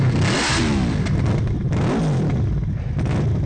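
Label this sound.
motorcycle exhaust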